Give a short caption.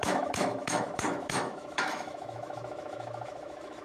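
A hammer head being knocked down onto a steel tube handle.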